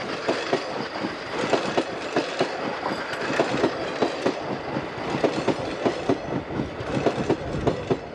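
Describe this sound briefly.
Passenger coaches of an express train rolling past at speed, their wheels clattering in a steady repeating clickety-clack over the rail joints.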